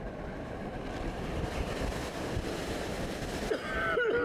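Steady rushing of wind over the microphone, with a vehicle's road noise, through an open car window. About three and a half seconds in, a brief wavering voice-like sound cuts in.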